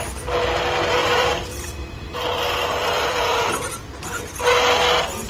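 Small RC crawler's 390-size motor and gearbox whirring faintly in about five short bursts as the truck drives forward and turns.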